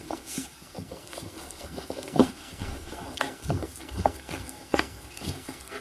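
Alaskan Malamute mother licking and snuffling at her newborn puppies: irregular wet licking and nosing noises, with one louder noise about two seconds in.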